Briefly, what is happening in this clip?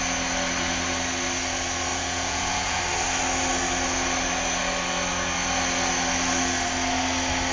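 Align T-Rex 450 V2 electric RC helicopter in flight: a steady high whine from its electric motor and gears over the buzz of the spinning rotor.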